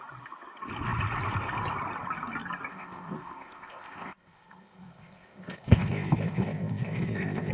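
Scuba diver breathing through a regulator underwater: exhaled air bubbling out of the regulator in two long bursts, the first about half a second in and the second about five and a half seconds in, with a quieter gap between.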